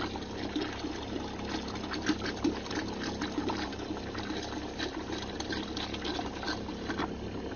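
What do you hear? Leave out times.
Descaling solution gushing from a hose outlet into a plastic bucket and churning the liquid, over the steady hum of the pressure washer pumping it through its heater coil.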